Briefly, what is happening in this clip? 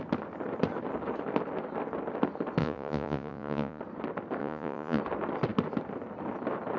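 Barrage of aerial firework shells bursting in rapid succession.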